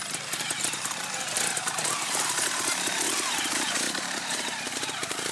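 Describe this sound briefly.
Trial motorcycle engines revving over a steady noisy background, with a run of rising and falling revs late on as a rider works the throttle.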